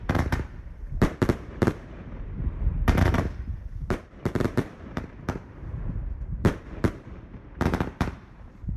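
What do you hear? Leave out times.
Consumer firework battery (cake), 'Bulldozer' by China Red, firing shot after shot.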